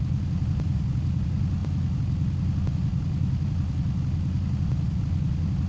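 Lifted Chevy Blazer's engine idling: a steady low rumble that holds even throughout.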